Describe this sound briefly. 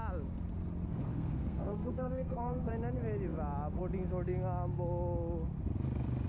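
Dirt bike engine running steadily while riding, with a low, continuous rumble. A person's voice cuts in over it several times.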